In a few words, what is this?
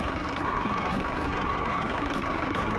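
tractor engine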